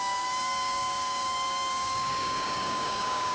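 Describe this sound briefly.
DJI FPV drone's motors and propellers whining at speed.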